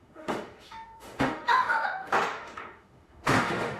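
Pillow-fight blows: a series of about six sharp thwacks and thumps as pillows are swung and strike, the loudest near the end.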